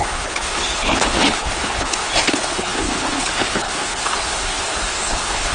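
Light rustling and crackling of dry birch bark and sinew being handled while the bark roll is tied, a few short crackles in the middle, over a steady outdoor background hiss. A short low pulsing sound comes twice, a few seconds apart.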